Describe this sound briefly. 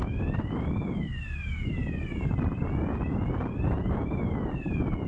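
A wailing siren sweeping up and down in pitch over and over.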